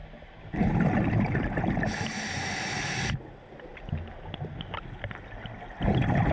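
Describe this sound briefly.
A scuba diver breathing underwater through the regulator.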